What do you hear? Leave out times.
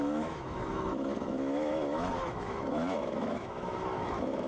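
Kawasaki KDX220 two-stroke dirt bike engine being ridden hard, its pitch rising and falling over and over as the throttle is worked through the whoops.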